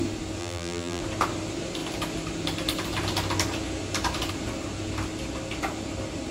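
Typing on a computer keyboard: irregular, soft keystroke clicks, busiest in the middle, over a faint steady hum.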